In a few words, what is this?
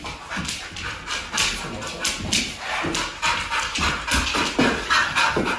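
dog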